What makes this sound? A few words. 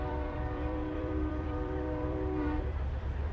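air horn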